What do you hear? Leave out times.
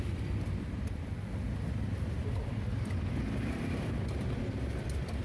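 Steady low rumble of street traffic, with a few light clicks over it.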